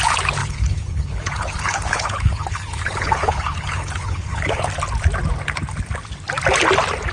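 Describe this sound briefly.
Small waves lapping onto a shell beach.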